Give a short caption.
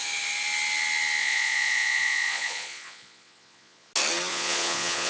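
Power sanding of old, weathered wood: an electric drill spinning an abrasive ball, and later a handheld electric motor turning a sanding disc, grind on the timber with a steady hiss and a high whine that shifts in pitch. The sound is broken by several short gaps.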